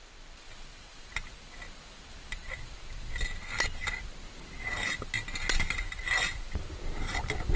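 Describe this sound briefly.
Scuba diving heard underwater: the steady hiss and rumble of breathing through a regulator.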